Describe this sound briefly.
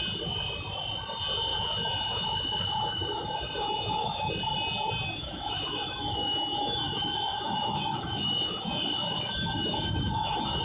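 1000 mm LLDPE stretch film cast line running.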